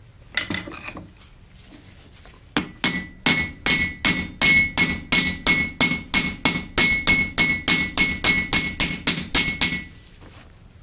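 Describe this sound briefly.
Hand hammer heading a copper rivet in a steel rivet-heading tool on an anvil.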